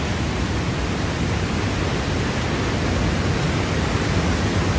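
Steady rush of hurricane wind with heavy surf behind it, an even noise heaviest at the low end, the wind buffeting the microphone.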